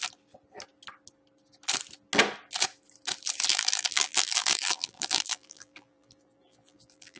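Shiny foil wrapper of a hockey card pack being torn open and crinkled. A few sharp crackles come first, then a dense run of crinkling for about two seconds near the middle.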